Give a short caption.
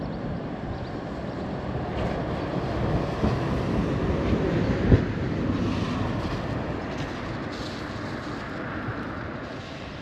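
A vehicle passing by.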